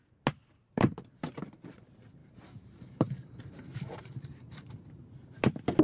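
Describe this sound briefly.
Axe chopping a small log round into kindling on a wooden chopping block.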